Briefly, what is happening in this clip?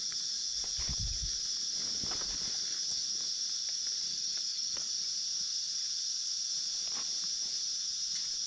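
Steady, high-pitched buzzing chorus of cicadas, unbroken throughout.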